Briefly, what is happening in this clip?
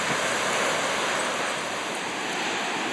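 Ocean surf breaking and washing onto a sandy beach.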